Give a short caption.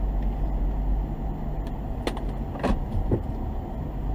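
Car cabin noise recorded by a dashcam: a steady low engine and road rumble as the car moves slowly.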